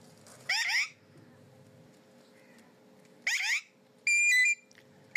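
Rose-ringed parakeet calling: four short, loud squawks. The first two are quick chirps rising in pitch, about half a second in and about three and a half seconds in; the last two, near the end, are louder, shrill and held on one pitch.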